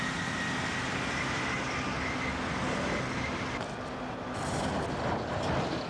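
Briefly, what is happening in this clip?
Heavy off-highway dump trucks (Caterpillar 769C) running their diesel engines as they haul loads of rock, with a steady high whine over the engine note.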